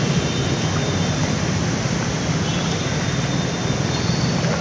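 Steady outdoor background noise: a low, even hum under a light hiss, with no distinct event standing out.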